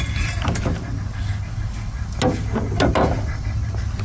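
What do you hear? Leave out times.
Scattered light metallic clinks and taps of a landing net and fishing gear being handled on a boat deck.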